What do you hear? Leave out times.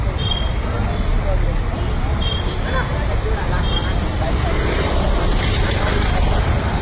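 Busy street ambience: steady traffic rumble with people talking in the background.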